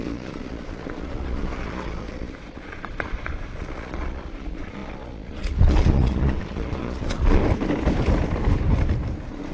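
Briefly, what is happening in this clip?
Riding noise from a Giant Reign E+1 electric mountain bike going down a rough, wet trail: tyres rumbling and the bike rattling over the ground, with wind buffeting the microphone.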